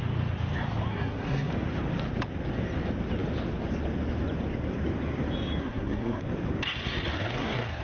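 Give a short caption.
Bajaj Pulsar 150's single-cylinder engine running at idle.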